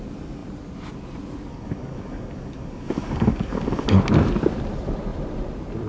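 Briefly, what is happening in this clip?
Wind buffeting the microphone, an uneven low rumble.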